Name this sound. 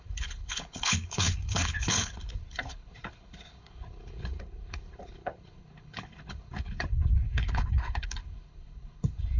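strikes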